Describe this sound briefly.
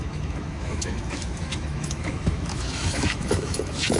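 Cardboard box rustling and scraping as new control arms are shifted about inside it, with scattered light clicks and knocks of the parts.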